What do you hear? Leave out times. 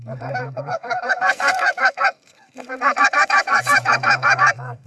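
Canada goose honking and clucking.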